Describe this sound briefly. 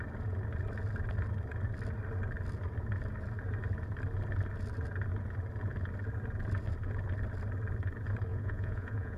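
Steady, dull rumble of wind and road noise picked up by a camera riding on a bicycle along an asphalt road, with faint light ticks scattered through it.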